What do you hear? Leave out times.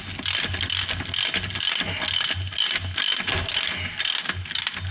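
Ratchet wrench clicking in repeated strokes as it turns the forcing screw of a harmonic balancer puller, drawing the harmonic balancer off the crankshaft of a Dodge Magnum engine.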